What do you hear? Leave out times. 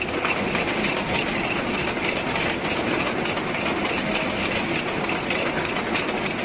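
Fruit weighing and grading line running, its chain of plastic fruit-cup carriers and drive motors giving a steady, dense mechanical clatter.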